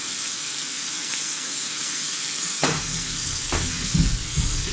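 White bass fillets sizzling steadily in a little canola oil in a frying pan on medium heat. About three seconds in comes a sharp knock, followed by a few low bumps.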